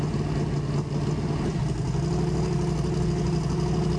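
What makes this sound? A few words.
race car engine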